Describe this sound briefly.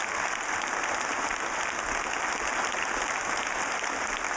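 A large audience applauding, a dense, steady clapping that goes on without a break.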